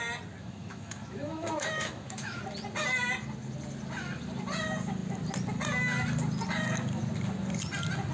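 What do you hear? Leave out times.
Chickens clucking and calling again and again.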